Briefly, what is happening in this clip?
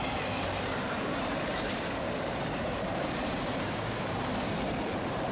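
Loaded freight autorack cars rolling past at speed: steel wheels clattering over the rail with some high wheel squeal.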